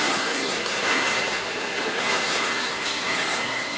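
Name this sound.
freight train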